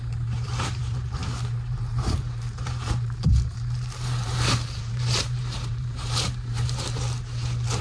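Plastic trash bag rustling and crinkling as it is shaken open and handled, with one dull thump about three and a half seconds in. A steady low hum runs underneath.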